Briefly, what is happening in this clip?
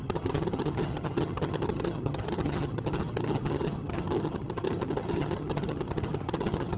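Fireworks finale barrage: aerial shells bursting in rapid, continuous succession, a dense unbroken run of booms with no pause between them.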